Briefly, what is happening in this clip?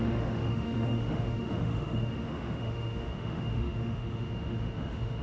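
R160 New York City subway train in the station: the train's steady rumble and low hum.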